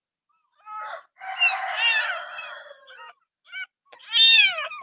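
Young kittens mewing: a string of short, high mews, with a longer, rougher cry about two seconds in and the loudest mew, rising then falling in pitch, near the end.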